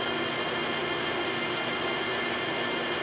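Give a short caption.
A 12-1/2 x 42 Cincinnati Tray-Top lathe running under power with a steady mechanical whine made of several held tones.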